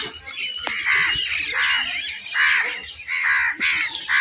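A crow cawing over and over, about five harsh caws spaced a little under a second apart.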